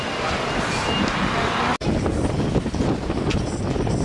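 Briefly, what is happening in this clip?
Wind buffeting the microphone over a low outdoor rumble.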